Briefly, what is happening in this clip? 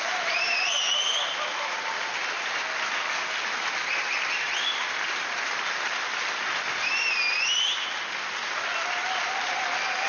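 Large concert-hall audience giving a standing ovation: dense, steady applause with repeated rising whistles and shouted cheers over it.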